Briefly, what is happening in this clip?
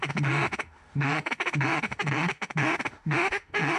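Duck calls blown in quick succession: rapid chuckling and quacking, used to pull in circling ducks, with a steady low drone underneath that breaks off several times.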